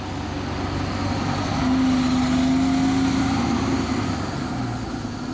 Sound effects > Vehicles
final bus 5
Bus Sound captured on iphone 15 Pro.
bus, finland, hervanta